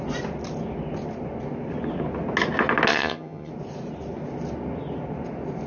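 A brief burst of rapid clicking about two and a half seconds in, lasting under a second.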